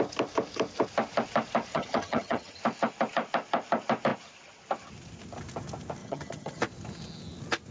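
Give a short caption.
Cleaver chopping vegetables on a wooden cutting board. First come a dozen separate knocks as carrot is cut.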